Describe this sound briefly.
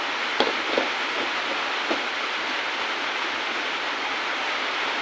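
Steady hiss.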